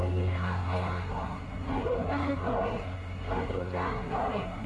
broadcasting sound in the station, Dialogue between tourists, From the platform via underpass, Go to the exit of the station, Binaural recordings, Zoom H4n+ Soundman OKM II
15 January, ~14:00